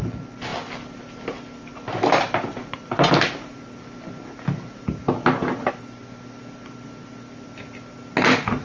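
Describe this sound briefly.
Handling clatter: about five bursts of short knocks and rattles as the metal-framed switching power supply board is handled and shifted on a silicone work mat.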